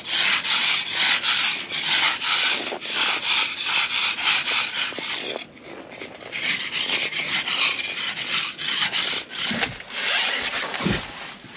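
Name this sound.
ice scraper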